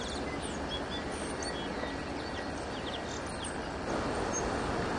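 Steady outdoor background noise with faint, scattered short high chirps.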